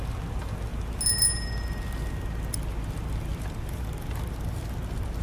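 A single bright bell ding about a second in, its tone ringing on for about a second and a half, over a steady low rumble of city traffic.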